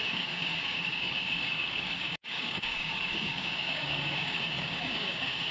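Sawmill band saw running with a steady hiss, cutting out for an instant about two and a half seconds in.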